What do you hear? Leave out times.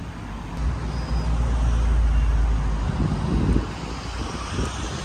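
Road traffic: a vehicle passing close by.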